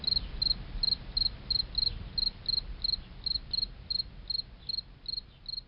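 A cricket chirping steadily, about three short chirps a second, over a low rumble.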